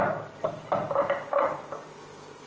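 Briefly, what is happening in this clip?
A short cluster of clattering knocks as kitchenware is handled on a granite counter.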